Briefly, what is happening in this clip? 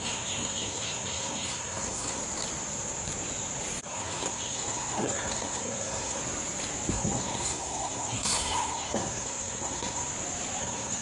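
A steady high-pitched drone of insects, broken off briefly several times, with scattered light knocks and taps.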